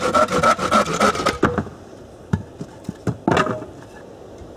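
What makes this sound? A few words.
hand saw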